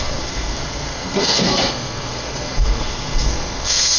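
Kitchen handling noises, a short clatter and a few low thumps, as a can of cooking spray is fetched; near the end, the steady hiss of the cooking spray starts as it is sprayed into a loaf pan.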